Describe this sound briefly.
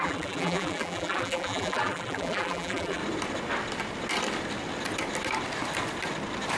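Irregular light ticks and rustling as a Bengal kitten is handled and moves about on a fleece blanket and sisal scratching post.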